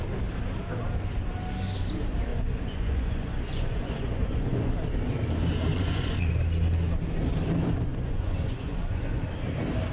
Guanajuato, México - plazoleta guanajuato cerca a represa.
Guanajuato, Mexico, 13 October 2010